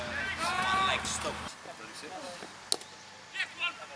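A man talking for the first couple of seconds, then quieter outdoor background with a single sharp knock about three seconds in and faint voices near the end.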